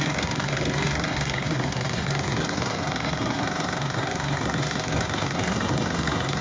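Engine of a wooden boat running steadily under way, a low even drone with the wash of water along the hull.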